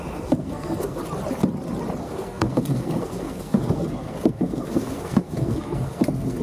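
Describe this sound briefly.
Kayak paddling.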